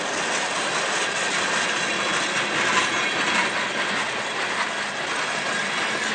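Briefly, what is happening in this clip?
Freight cars of a manifest train rolling past close by: a steady rumble of steel wheels on rail with repeated clicks as the wheels cross rail joints, and thin high squealing tones from the wheels.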